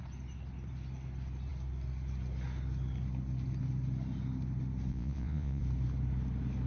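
A motor vehicle's engine running at a steady low pitch, growing gradually louder.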